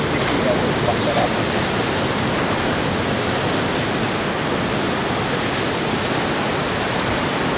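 Steady rushing of ocean surf breaking along the point, with short high chirps recurring about once a second.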